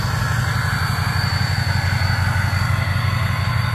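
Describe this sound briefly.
A 2005 Ford F-250's emissions-deleted 6.0 L Power Stroke V8 turbodiesel idling steadily through a 4-inch exhaust. It grows louder and softer as the microphone moves around the truck.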